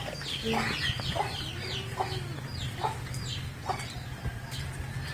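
Chickens clucking and cheeping: short, high chirps falling in pitch, about two a second, with a few sharper clucks among them.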